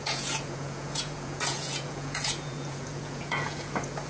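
A metal spoon scraping and clinking against a steel bowl, about half a dozen short strokes, as thick white sauce is scooped out onto chopped vegetables. A steady low hum runs underneath.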